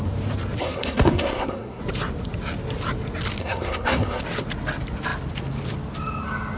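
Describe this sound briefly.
Giant Schnauzer puppy scampering about, its dog sounds faint.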